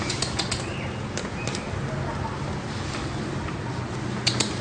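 Small dog playing with a chew bone on a tile floor: scattered light clicks and taps, several in the first second and a pair near the end.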